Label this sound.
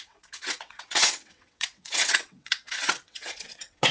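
plastic packaging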